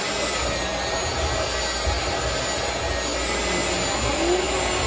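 Electric hand mixer running steadily, its beaters turning in a wooden bowl of flour, butter and sugar dough.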